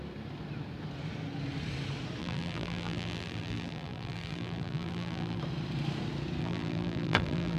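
A motor engine running steadily and growing louder as it comes closer, with two sharp clicks near the end.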